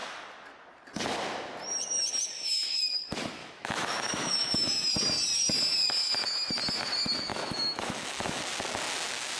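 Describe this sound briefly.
Aerial fireworks going off in a run.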